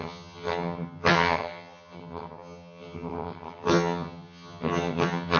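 Sharp metal knocks and clanks as a clamp is fitted to a classic Mini's loose steel front wing to hold it in place, several in quick succession near the start and again in the last two seconds, with a quieter stretch between.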